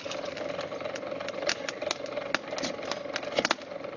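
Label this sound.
motor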